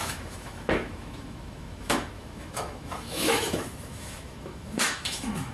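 Hands handling a plastic container and bag of model-scenery turf: a few sharp, light knocks about a second apart and a short rustle near the middle.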